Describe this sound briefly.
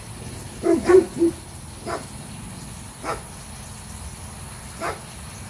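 Dog barking.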